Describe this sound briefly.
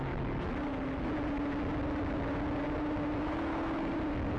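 JJRC X1 quadcopter's brushless motors and propellers whining, heard from the onboard camera with wind buffeting the microphone.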